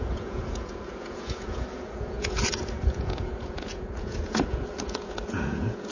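Honey bees buzzing in a steady hum over an open hive, while the plastic wrap of a bee-feeding cake pack crackles as it is pressed onto the frame top bars. A single sharp crackle about three-quarters of the way through is the loudest sound.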